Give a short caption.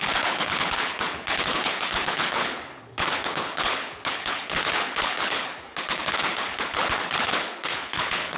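A long hanging string of firecrackers going off in a rapid, continuous crackle of sharp bangs, with a few brief lulls.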